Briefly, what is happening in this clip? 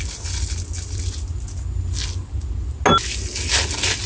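Plastic cling film crinkling and tearing faintly as hands peel it and a soft white paste away from small rusty parts.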